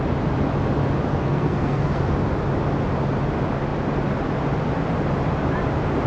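Steady roar of wind on the microphone and ocean surf, with a constant low hum underneath.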